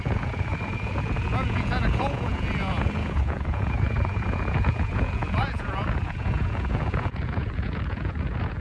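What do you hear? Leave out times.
Yamaha Super Ténéré parallel-twin motorcycle engine running as the bike is ridden.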